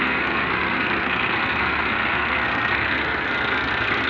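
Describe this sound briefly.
Tractor-powered Mayur thresher running steadily while threshing isabgol (psyllium), a dense, even machine noise with the tractor engine's low, regular beat underneath. The tractor runs slowly and unstrained, under no real load.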